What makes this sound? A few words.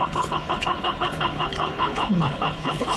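chicken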